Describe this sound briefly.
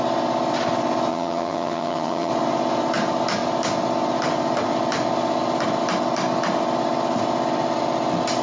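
Hammer tapping wood shims in behind a door jamb: scattered taps.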